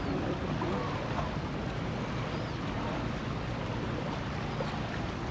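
Steady rush of moving water in a shallow sea turtle pool, an even, unbroken wash of sound.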